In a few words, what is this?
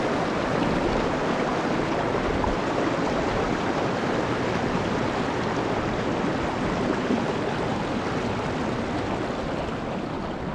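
river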